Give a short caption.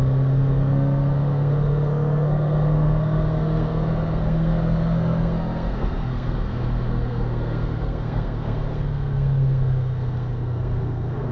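Subaru Impreza's flat-four boxer engine being driven hard on track, its note climbing again and again and dropping back at gear changes and lifts. A heavy low road and wind rumble runs underneath.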